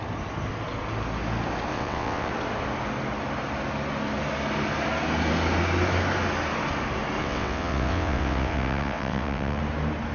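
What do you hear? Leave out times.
Road traffic: motor vehicles passing by one after another.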